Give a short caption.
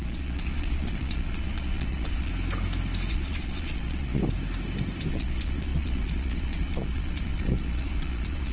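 An engine running steadily, with a low rumble and fast, even ticking.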